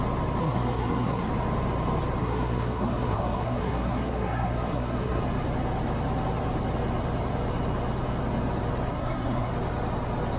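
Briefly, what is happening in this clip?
Semi truck driving at a steady speed: a constant low engine drone under road noise.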